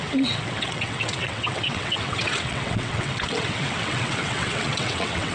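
Hands groping through shallow muddy water and wet mud, giving small scattered splashes, drips and squelches over a steady low hiss.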